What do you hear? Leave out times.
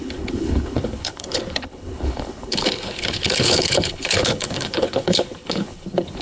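Fishing gear being handled in a plastic kayak: rods and baitcasting reels knocking and scraping against the hull, with scattered sharp clicks.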